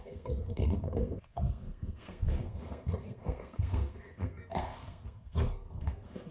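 A Cane Corso making low, irregular growls and grunts while chewing a hard chew toy, with a few short clicks from gnawing.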